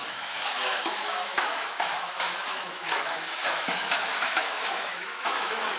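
1/12-scale RC banger cars racing on a carpet oval track: a busy clatter of knocks as the plastic-bodied cars bump into each other and the track barriers, over a hubbub of voices in the hall.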